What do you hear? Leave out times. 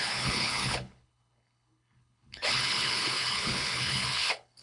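Hyper Tough cordless drill with a 3/16-inch bit pre-drilling holes into a wall, run in two bursts.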